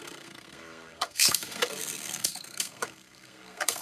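Beyblade Burst tops whirring in a plastic Beystadium and clashing with several sharp clacks. Near the end comes a louder clatter as one top bursts apart.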